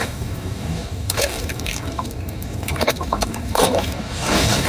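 Small freshly caught mackerel thrashing in a bucket of water, with sharp splashes and dripping, the loudest splash about four seconds in.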